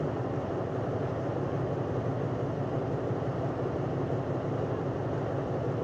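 Diesel-electric locomotive of a Thai express train idling while standing, a steady low engine hum.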